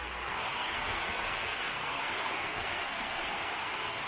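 Steady, even rushing of flowing river water.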